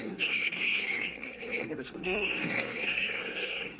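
Insects chirring in long high-pitched stretches that break off briefly a few times, with a fainter wavering lower sound underneath.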